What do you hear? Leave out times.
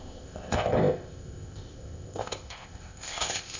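A glass water bottle with a metal screw cap being handled and slid out of its cardboard box: scattered clinks and knocks of glass and metal, some in quick clusters, with rubbing and scraping of cardboard.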